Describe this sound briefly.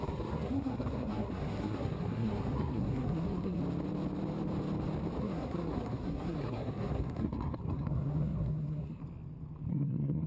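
A Subaru WRX's turbocharged flat-four engine driven hard on a dirt rallycross course, heard from a camera mounted outside the driver's door. The revs climb and fall repeatedly through gear changes and corners.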